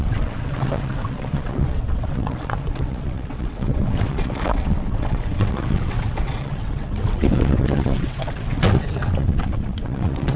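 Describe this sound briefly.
Wind buffeting the microphone over a steady low rumble on a small fishing boat at sea.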